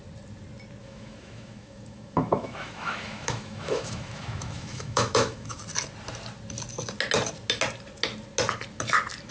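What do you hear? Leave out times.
A metal spoon stirs and scrapes a wet mixture in a plastic chopper bowl, a quick run of clinks.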